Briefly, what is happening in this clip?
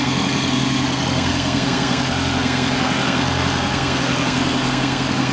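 Diesel engine on a cutter suction dredger running steadily at constant speed.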